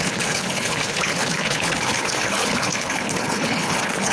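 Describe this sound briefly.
Small garden pond fountain, its water falling from a spout and splashing steadily into the pond.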